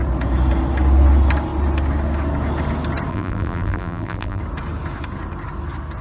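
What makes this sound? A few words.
bolts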